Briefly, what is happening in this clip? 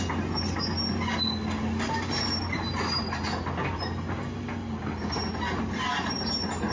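Case CX225SR tracked excavator working: its diesel engine runs steadily, the pitch wavering slightly as the hydraulics take load while the boom and bucket move.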